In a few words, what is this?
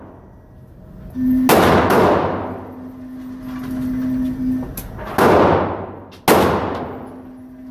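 gunshot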